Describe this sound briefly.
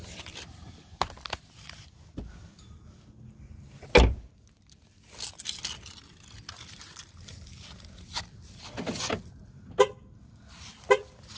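Handling noise from a phone microphone being carried and rubbed against clothing.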